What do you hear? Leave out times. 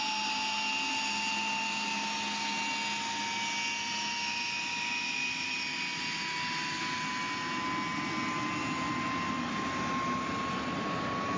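De Havilland Vampire's jet engine whining as the jet taxis.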